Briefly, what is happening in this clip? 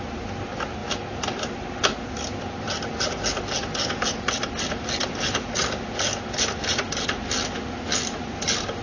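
Small ratcheting wrench clicking in quick runs as it is worked back and forth on a bolt, over a steady background hum.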